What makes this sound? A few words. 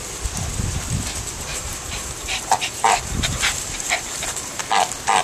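goose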